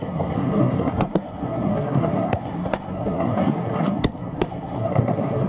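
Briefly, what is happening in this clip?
Aerial firework shells bursting in a display, with dozens of sharp bangs at irregular intervals, often several in quick succession. Voices can be heard in the background.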